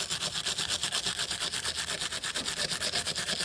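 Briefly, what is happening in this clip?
A hand wire brush scrubbing rust off a steel gear from an old hand drill, the gear clamped in a vise. After a quiet start with a few faint strokes.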